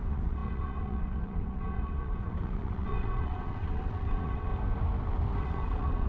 Leuschnerdamm, Berlin, Deutschland - engelbecken 6 oclock ringing
It is the 6 o'clock ringing at the Engelbecken in Kreuzberg .
The large open space is lovely to hear, and the St Michael church's ringing makes the whole site swing.